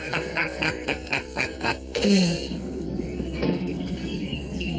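A man laughing heartily in quick rhythmic bursts, about four a second, for two seconds. Then faint bird chirps over a steady background hum.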